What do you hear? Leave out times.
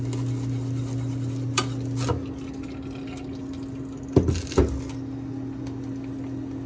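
Egg-and-garlic frying in a small non-stick frying pan over a steady electric hum.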